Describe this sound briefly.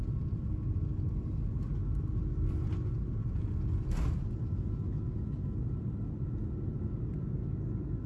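Jet airliner engines heard from inside the passenger cabin.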